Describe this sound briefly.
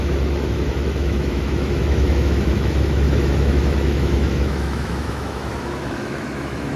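Outdoor air conditioner and heat pump units running: a steady hum of fans and compressors.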